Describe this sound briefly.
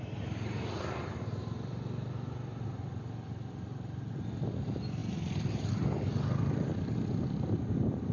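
Street traffic: cars and motorcycles passing one after another over a steady low engine hum.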